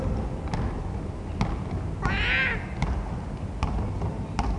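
A basketball dribbled on a hardwood court, thudding about once a second, with two short squeaks of sneakers on the wood, about two and a half seconds in and again near the end.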